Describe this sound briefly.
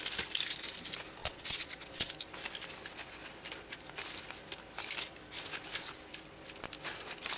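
Hard plastic toy parts clicking and rattling as hands work a Minicon onto a Transformers Armada Cyclonus figure, in repeated attempts to snap its parts onto their pegs.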